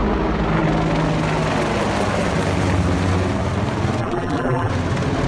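AH-64 Apache attack helicopter flying low overhead: a loud, steady rotor beat over the whine of its twin turboshaft engines.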